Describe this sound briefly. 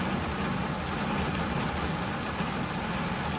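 Steady rain falling on a car's windshield and roof, heard from inside the car, with a low rumble underneath.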